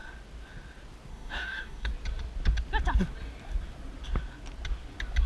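Horse's hoofbeats on arena sand as it is ridden round, heard from the saddle as uneven clicks and low thuds that grow denser from about two seconds in.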